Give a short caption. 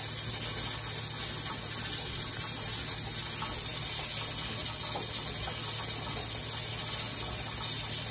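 Steady high hiss of steam venting from a stovetop pressure canner, driving the air out before the weighted regulator goes on, over a low steady hum.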